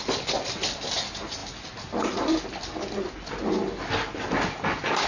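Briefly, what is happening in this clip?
Chihuahuas' claws tapping and pattering faintly on a laminate floor as they scamper about, with a few sharper knocks.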